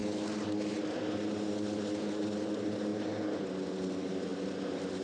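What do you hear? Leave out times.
Kärcher commercial battery lawnmower mulching long grass: a steady whirring hum from its motor and spinning blade, wavering slightly in pitch.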